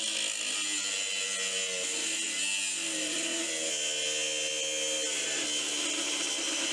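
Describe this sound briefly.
Angle grinder cutting through the old driveshaft center-support carrier, its motor pitch dipping and recovering under load.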